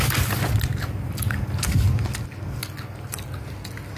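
A plastic snack packet crinkling and crackling close to the microphone as it is handled and set down on the table, busiest in the first half and dying down after about two and a half seconds.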